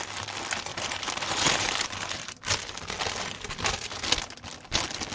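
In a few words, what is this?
packaging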